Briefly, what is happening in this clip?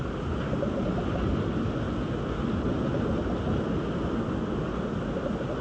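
Steady low rumbling noise with no clear rhythm or tone.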